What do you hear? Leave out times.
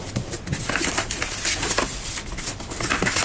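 Sheet of origami paper rustling and crinkling as hands fold and press creases into it, with scattered soft clicks.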